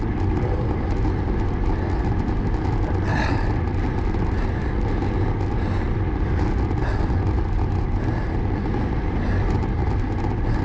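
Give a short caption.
Steady wind rumble on an action camera's microphone, with tyre noise on the tarmac, as a Canyon Aeroad road bike climbs at a steady pace.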